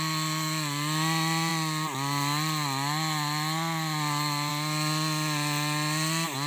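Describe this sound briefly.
Two-stroke Maestro 6500L chainsaw cutting through a thick, hard acacia trunk, running at high revs throughout. Its pitch dips and recovers many times as the chain bites and bogs in the hardwood.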